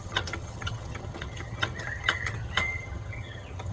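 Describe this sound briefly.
Honda IZY petrol lawnmower running in long grass, heard faintly as a low, steady engine drone. Scattered sharp clicks and a few short high chirps sit over it.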